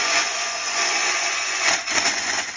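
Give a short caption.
Portable band saw cutting through an aluminum fence rail.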